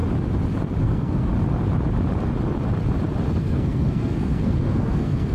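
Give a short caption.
Steady low rumble of wind buffeting the microphone mixed with the running of the vehicle that carries it along the road.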